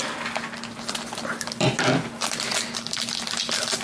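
Shiny plastic blind bag crinkling and crackling as it is pulled open by hand. It is quieter at first and turns into a dense run of crinkles from about two seconds in.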